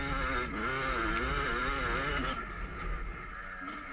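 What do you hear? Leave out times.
A Yamaha YZ250 two-stroke motocross engine is ridden hard on a sand track, its pitch repeatedly rising and falling as the throttle is worked through turns and straights. Wind buffets the microphone under the engine note.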